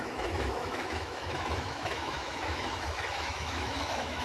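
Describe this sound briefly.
HO scale model trains running on the layout: a steady rolling noise of wheels on track and motors, with a low rumble underneath.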